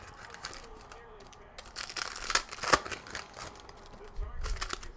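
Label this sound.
card pack wrapper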